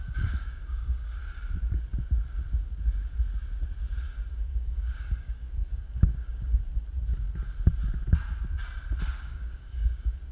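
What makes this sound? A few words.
footsteps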